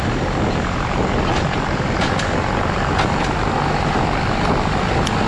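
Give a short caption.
Motorcycle engine running under way, with road and wind noise.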